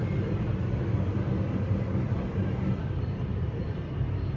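A steady low hum, like machinery running, with an even wash of noise above it.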